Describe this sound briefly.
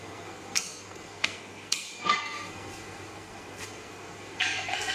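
Butcher's cleaver chopping mutton through meat and bone onto a wooden chopping block: repeated sharp chops, often in quick runs of two or three, over a steady low hum.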